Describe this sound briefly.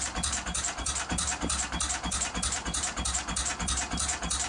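Small single-cylinder model diesel engine (20 mm bore, 40 mm stroke) beating under load. Right after its safety valve opens.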